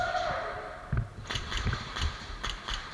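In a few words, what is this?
airsoft pistol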